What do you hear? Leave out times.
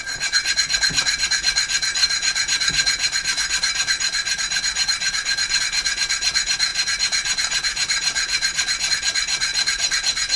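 Cut edge of a clad half-dollar coin ring being rubbed back and forth on 120-grit sandpaper glued to a flat metal plate, a steady scratchy rasp, to flatten the edge.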